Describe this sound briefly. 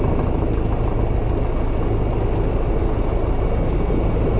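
Airbus EC135 twin-engine helicopter heard from inside the cockpit on its landing approach: steady rotor and turbine noise with a low rumble and faint high steady tones above it.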